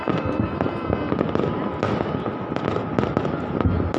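Fireworks and firecrackers going off all over a city, a dense, continuous mix of overlapping distant bangs and crackles, with a steady high tone running under them.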